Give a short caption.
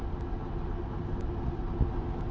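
Cessna 152's four-cylinder Lycoming O-235 engine and propeller running steadily, a constant low drone with a steady hum.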